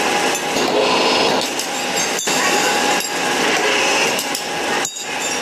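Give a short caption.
A sprocket tooth-cutting machine running, its cutter working a steel sprocket blank. The sound is a steady, dense metallic clatter over a constant machine hum, dipping briefly a few times.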